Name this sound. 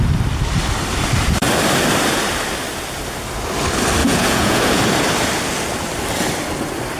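ocean waves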